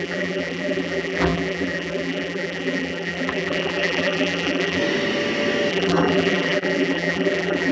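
Steady roar of gas burners with a constant hum over it. It is broken by a few short metal knocks and clanks of a ladle, the loudest cluster near the end.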